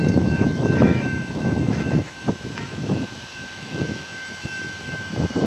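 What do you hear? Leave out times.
Nathan K3HA air horn of an approaching Union Pacific SD70M locomotive, heard at a distance.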